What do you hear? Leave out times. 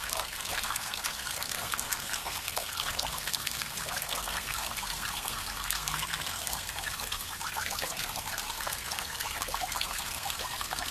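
Small garden pond fountain spraying fine jets of water that fall back onto the pond surface in a steady, even splashing trickle.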